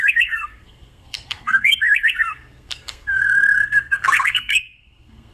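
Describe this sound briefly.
White-rumped shama calling: short harsh chattering notes and series of sharp 'tạch' clicks.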